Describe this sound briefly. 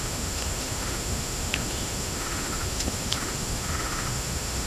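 Tropical rainforest ambience: a steady high-pitched insect drone, with scattered sharp ticks and a few short chirps.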